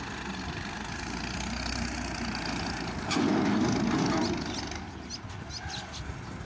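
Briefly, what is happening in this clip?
Massey Ferguson 240 tractor's diesel engine running while it moves an empty trolley over sand.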